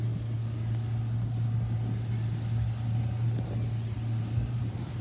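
Pontoon boat's outboard motor running steadily underway, a low even hum, with a brief knock right at the start.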